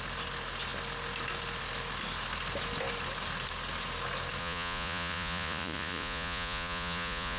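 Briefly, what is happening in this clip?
John Deere 3650 tractor's six-cylinder diesel engine running steadily while it drives a hydraulic log-loading crane.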